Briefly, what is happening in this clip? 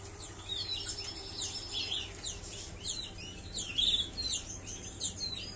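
Many caged canaries chirping.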